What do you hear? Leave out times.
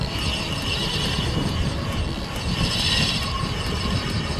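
Spinning reel being cranked.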